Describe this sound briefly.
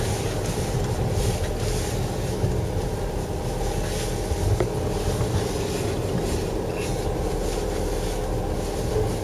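Land Rover Freelander 2 heard from inside the cabin, driving slowly over a rutted, muddy forest track: a steady engine drone with tyre and suspension noise and a few knocks over the ruts.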